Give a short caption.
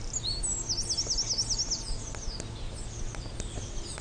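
Small birds chirping and twittering, faint.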